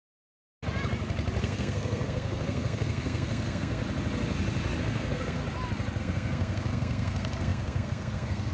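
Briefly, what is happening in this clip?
Small garden-tractor engines running steadily at a low, lumpy beat: the Briggs & Stratton on a custom steel-wheeled tractor and a John Deere 110 moving across the yard.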